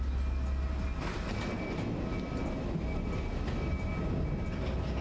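Steady low rumble of airport ground noise, with scattered clicks and a faint steady whine, heard while walking down a boarding corridor toward the aircraft.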